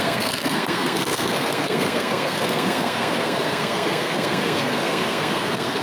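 Shallow river rushing steadily over rocks, with a single sharp click about a second in.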